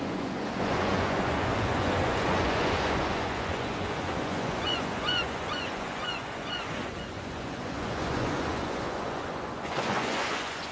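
Waves washing ashore, the surf swelling and easing several times. About halfway through, a small bird gives a quick series of about seven short, high chirps.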